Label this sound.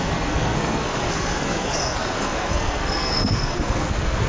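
footsteps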